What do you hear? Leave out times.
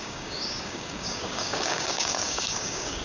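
Forest ambience: a steady high-pitched insect drone with scattered short bird chirps.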